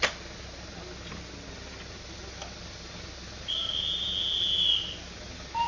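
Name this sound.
steam locomotive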